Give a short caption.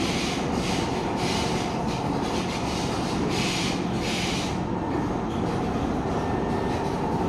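A Kawasaki Heavy Industries C151 metro train running at speed through a tunnel, heard from inside the carriage: a continuous rumble of wheels on rail with a steady hum.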